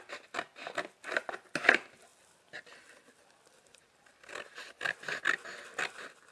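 Scissors snipping through decorated paper glued over a cardboard box: a quick run of short cuts, a pause of about two seconds, then another run of cuts.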